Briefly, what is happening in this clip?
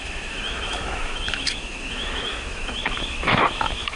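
A steady high chorus of trilling insects, with the crackle and rustle of footsteps through dry leaf litter and brush.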